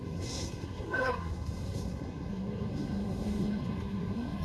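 A single short vehicle horn toot about a second in, over a steady low rumble of engine and road noise.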